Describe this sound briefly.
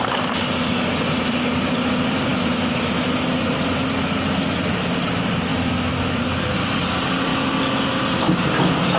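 Hyundai crawler excavator's diesel engine running steadily under working load, its pitch shifting now and then as the hydraulics work.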